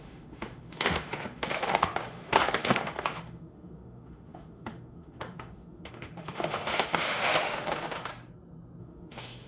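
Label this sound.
paper bag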